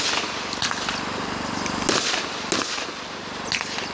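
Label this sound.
fireworks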